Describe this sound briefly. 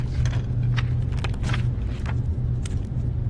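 Papers and small objects being handled on a desk: a string of soft, irregular rustles and clicks over a steady low hum.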